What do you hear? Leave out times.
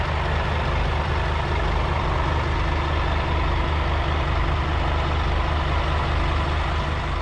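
Scania N250UD bus's five-cylinder diesel engine idling steadily, heard up close at its exhaust outlet under the floor.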